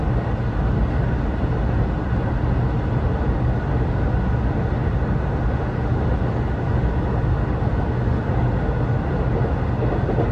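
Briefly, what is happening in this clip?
Athens Metro Line 3 electric train running steadily at speed, heard from inside the carriage: an even rumble of wheels on rail under a low hum.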